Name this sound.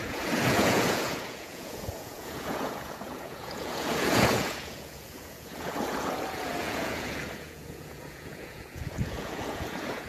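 ocean waves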